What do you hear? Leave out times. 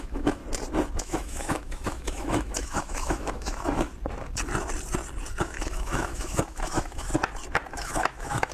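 Close-miked crunching and chewing of frozen shaved-ice blocks, a dense, continuous run of crisp crackles as the ice breaks up in the mouth.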